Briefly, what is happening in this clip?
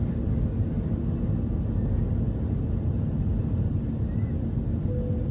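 Jet airliner cabin noise during takeoff and climb-out: the engines and rushing air make a loud, steady noise with a low hum, heard from inside the cabin by a window seat.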